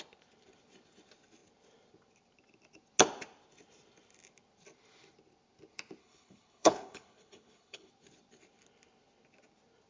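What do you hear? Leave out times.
Hammer tapping a pin punch to knock support material out of the small through holes of a 3D-printed PLA part resting on a wooden block.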